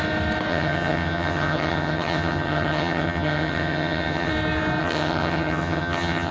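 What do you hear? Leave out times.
New Year's midnight din: many horns held at once at different pitches, making a steady layered blare, with a few firecracker bangs cracking through.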